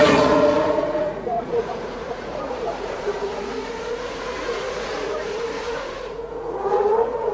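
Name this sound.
race car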